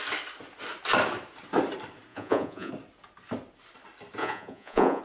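Larch wood being split into shingles with a shingle iron: a crackling tear of wood fibres near the start, then a series of sharp wooden knocks and cracks, about half a dozen, the loudest about a second in.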